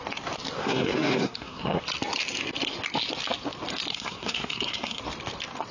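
Eggshell of a five-spice 'live bead' (partly developed fertilized egg) crackling as gloved hands break it open and peel it, a run of many small clicks with a louder rustle about half a second in.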